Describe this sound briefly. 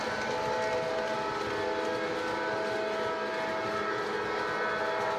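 Model trains running on an O-gauge three-rail layout: a steady hum of several pitched tones over a running noise, shifting in pitch a few times.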